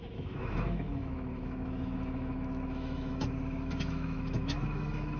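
Massey Ferguson tractor's diesel engine starting up and settling into a steady idle, its speed stepping up slightly near the end, with a few light clicks.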